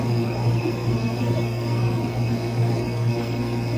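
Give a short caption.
Miller package air conditioning unit running steadily, its compressor and newly replaced condenser fan motor giving a low, even hum with a slight waver and a faint whir over it.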